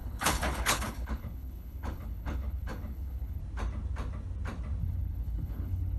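Signal box block bell rung in a series of single strokes, about nine in three groups, tapping out a bell code to the neighbouring box, over a steady low hum.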